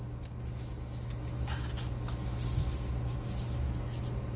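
Pokémon trading cards handled by hand on a playmat: a sharp click right at the start, then light clicks and short rustles as the cards slide against each other and are gathered into a stack. A steady low hum runs underneath.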